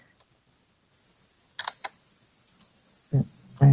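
A few faint, sharp clicks of a computer being worked, spaced irregularly around the middle, then two short, duller low sounds near the end.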